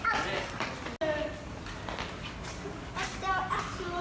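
Children's voices and chatter at moderate to low level, after a single spoken word at the start, with a momentary dropout in the sound about a second in.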